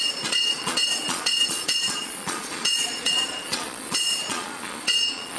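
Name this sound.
hammer on anvil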